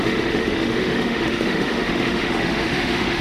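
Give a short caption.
Multi-cylinder diesel engine that powers a sawmill's band saw, running steadily at an even speed.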